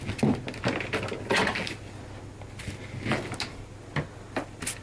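Scattered handling clicks and knocks as a vacuum cleaner's plastic hose is moved about on the machine, with one sharp knock a little under half a second in.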